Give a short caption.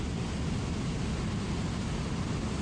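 Steady wind noise on the microphone mixed with the wash of the sea: an even, rumbling hiss, heaviest in the low end, with no distinct events.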